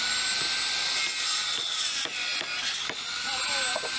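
Construction-site ambience with an electric circular saw running, a steady high whine, and several sharp knocks of wood pieces being handled.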